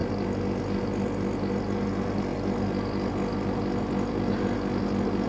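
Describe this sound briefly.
Hermetic refrigeration compressor of a dehumidifier running with a steady hum, while the system is charged with liquid propane/isobutane refrigerant.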